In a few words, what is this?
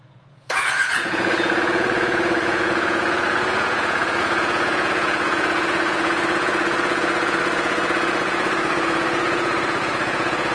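motorcycle engine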